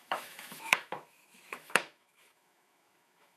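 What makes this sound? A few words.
trim router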